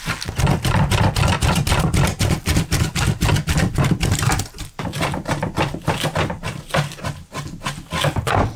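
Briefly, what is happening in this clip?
Large cleaver chopping raw bull heart into mince on a wooden board.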